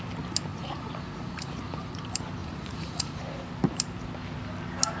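A rooster crowing in the background for over a second near the end, one long, level call. Before it, a string of sharp, separate clicks as scissors snip sausage in a bowl and utensils knock against the bowls.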